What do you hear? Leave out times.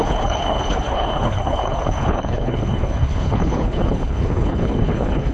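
Jeep driving over a rough off-road track: engine running with a steady rumble and the body rattling, heard from the driver's seat.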